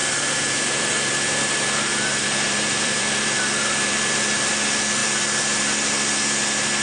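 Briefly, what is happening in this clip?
Dremel rotary tool spinning at high speed with a steady high-pitched whine as its small bit cuts a profile in MDF, over a constant hiss.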